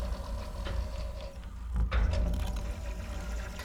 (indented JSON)
{
  "title": "Arivaca Desert (Arizona) - Windmill screaming in the desert",
  "date": "2021-08-16 18:00:00",
  "description": "A windmill in the desert of Arizona is screaming while the wind is coming. Those windmills are used to pump water, in order to give water to cattle or wild animals for hunting. The screaming is produced naturally by the central mast on a piece of wood (part of the windmill).\nRecorded during a scouting for an upcoming sound art project in Arizona (to be done in 2022).\nMany thanks to Barry, Mimi and Jay for their help.\nRecorded by a Sound Devices MixPre6\nWith a MS Schoeps Setup CCM41 + CCM8 in a Zephyx windscreen by Cinela, and a Geofon by LOM (for the metallic sounds)\nSound Ref: AZ210816T005\nRecorded on 16th of August 2021\nGPS: 31.625619, -111.325112",
  "latitude": "31.63",
  "longitude": "-111.33",
  "timezone": "Pacific/Honolulu"
}